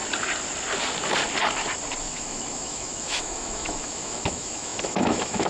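A knife cutting young squash off the vine: a few short sharp snaps and leaf rustles, two close together about a second in and a louder cluster near the end, over a steady high insect drone.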